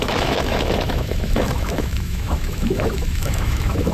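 Plastic bag of shredded cheese crinkling and rustling as it is opened and handled, densest in the first second, then in scattered crackles over a steady low rumble.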